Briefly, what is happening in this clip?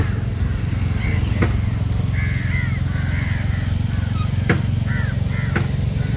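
Crows cawing again and again, many short calls throughout, over a steady low rumble, with a few sharp knocks.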